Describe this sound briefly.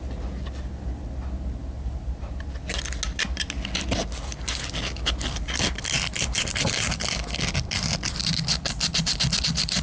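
Sandpaper rubbed by hand over the rusty steel blade of an old spoon knife, taking off rust.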